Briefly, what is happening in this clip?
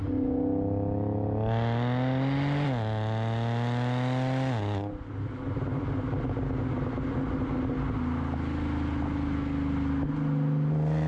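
Supercharged 3.0-litre V6 of a stage-2-tuned Audi S4, heard at the tailpipes through a muffler-delete exhaust under hard acceleration.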